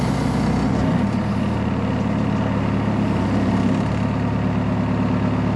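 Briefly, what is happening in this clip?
JCB backhoe loader's diesel engine idling steadily.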